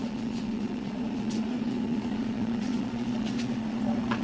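A steady low mechanical hum, with a few faint clicks scattered over the last three seconds.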